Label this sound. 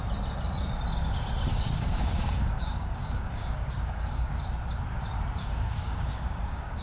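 gas stove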